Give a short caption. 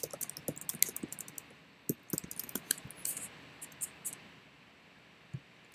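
Typing on a computer keyboard.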